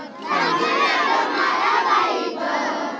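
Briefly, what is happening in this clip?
A crowd of children shouting together, in two loud bursts.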